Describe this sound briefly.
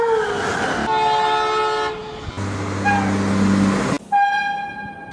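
Irish Rail train horns sounding a string of separate blasts, one after another.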